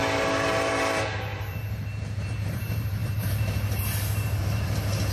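Norfolk Southern diesel freight locomotive's air horn sounding a chord, cutting off about half a second in. The locomotive's low engine rumble then grows louder as the train approaches.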